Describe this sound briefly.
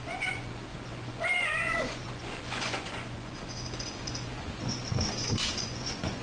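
Domestic cats play-fighting, with several short meows.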